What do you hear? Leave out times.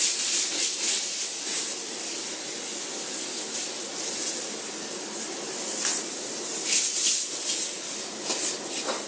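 Stir-frying in a wok over a gas burner: a metal ladle clanging and scraping against the wok again and again.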